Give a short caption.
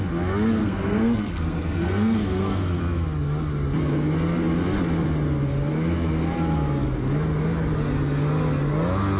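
Snowmobile engine running hard through deep powder, its pitch dipping and climbing as the throttle is worked.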